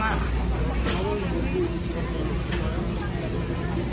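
Busy warehouse-store ambience: chatter of shoppers' voices over a steady low rumble of a loaded shopping cart rolling on a concrete floor, with a few sharp clicks and rattles.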